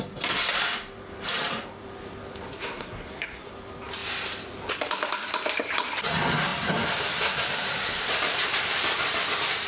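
A metal baking tray of dough is handled and slid into a deck oven with light knocks and clatter over a steady hum. Then a hand pump sprayer hisses for about four seconds as water is misted into the open oven, and the spraying stops with a low thump.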